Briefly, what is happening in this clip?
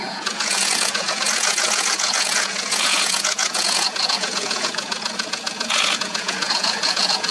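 Camera shutters firing in rapid continuous bursts.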